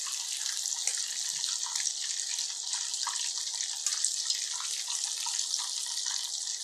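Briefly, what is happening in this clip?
Battered cod pieces deep-frying in hot oil in a stainless wok: a steady sizzling hiss with scattered crackles and pops as the golden, fully fried pieces are lifted out with a wire strainer.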